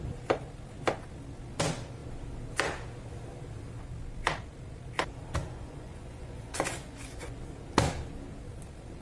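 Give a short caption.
Kitchen knife slicing bell pepper and cabbage on a plastic cutting board.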